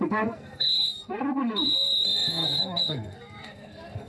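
Referee's whistle blown twice in a kabaddi match, a short blast about a second in and then a longer steady blast of just over a second, marking a point scored.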